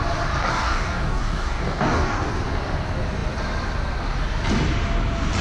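Steady noise of a youth team game in play in a large hall, with one sharp knock about two seconds in.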